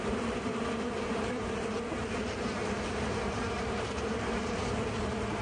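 A mass of honey bees buzzing around the opened hive as their brood frames are moved into a new box: a loud, steady hum that holds one pitch.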